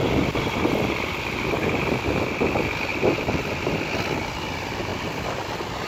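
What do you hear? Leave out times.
Engines of Fiat tractors (a 640 DT and a 415) running steadily under load as they pull disc harrows through ploughed soil.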